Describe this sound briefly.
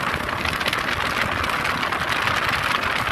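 Speedboat under way: the outboard engine running steadily at cruising speed under a constant rush of water against the hull and wind.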